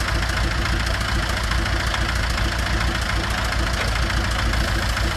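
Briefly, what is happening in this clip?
Small tractor's diesel engine running steadily with a fast, even beat, powering a round-bale wrapper as it wraps a hay bale in film.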